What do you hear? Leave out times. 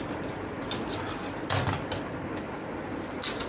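Scattered clicks and taps of a portable CD player's plastic casing and small parts being handled and pulled apart.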